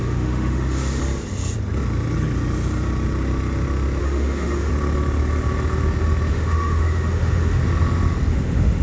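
TVS Raider 125 motorcycle's single-cylinder engine running while riding, heard from the handlebars. There is a brief drop just before one and a half seconds in, and after it the engine note climbs slowly as the bike gathers speed.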